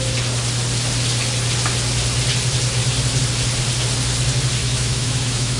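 The piece's recorded nature soundtrack playing into the room: a steady rain-like hiss with a low hum beneath, before any singing.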